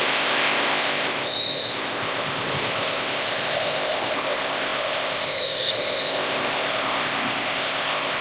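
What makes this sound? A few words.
quadcopter drone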